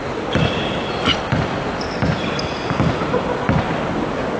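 A basketball bouncing on a hardwood court, about six bounces, roughly one every three-quarters of a second, the loudest a little over a second in: a player's dribbling routine at the free-throw line. A few short high squeaks, typical of sneakers on the floor, fall between the bounces.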